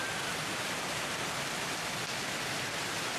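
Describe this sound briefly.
Steady rush of flowing water over rocks, with a few faint short chirps.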